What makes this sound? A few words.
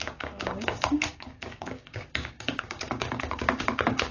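spoon stirring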